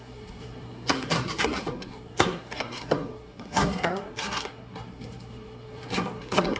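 A flat-bladed hand tool scraping old road tar and rusty crud out of the inside of a 1954 Chevrolet's rear quarter panel. It comes as a dozen or so short scraping strokes starting about half a second in, with a brief pause about four and a half seconds in.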